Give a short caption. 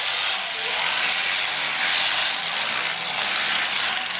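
Engines of several four-cylinder compact demolition-derby cars revving together, loud and unsteady, their pitch rising and falling.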